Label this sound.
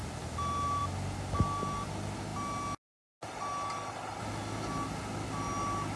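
reversing alarm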